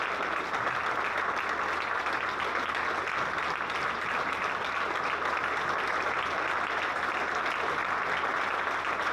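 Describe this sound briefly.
Concert audience applauding steadily.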